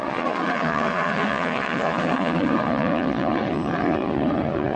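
Hawker Hunter T7 jet flying past, the steady, loud roar of its Rolls-Royce Avon turbojet.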